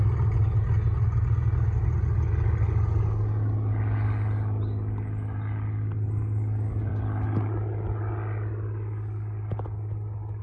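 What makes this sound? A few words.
propeller aircraft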